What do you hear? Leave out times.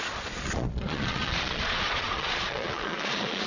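Skis scraping over hard, scraped icy snow on a steep descent, mixed with wind on the microphone.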